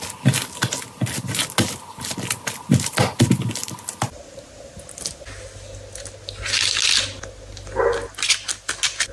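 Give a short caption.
Scattered short, soft noises of hands working pizza dough on a worktop: the dough pulled and torn apart, with the odd sharp knock, over a faint steady hum.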